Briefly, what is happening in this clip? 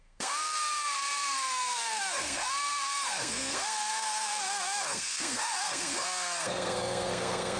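Cordless drill spinning a small wire wheel against corroded brake caliper parts held in a vise, scrubbing the corrosion off.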